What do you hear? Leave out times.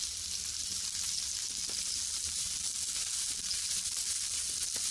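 Meat sizzling on a grill: a steady high hiss of fat frying.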